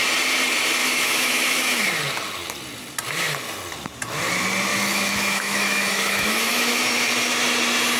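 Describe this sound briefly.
Small electric kitchen appliance motor running with a steady whine.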